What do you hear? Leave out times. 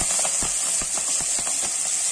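Green chillies and curry leaves sizzling in hot oil with mustard and fennel seeds in a kadai, being stirred: a steady hiss with frequent small crackling pops.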